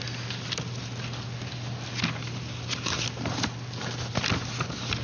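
Soft rustles and scattered light clicks of paper pages being handled at a microphoned lectern, the loudest about four seconds in, over a steady low electrical hum.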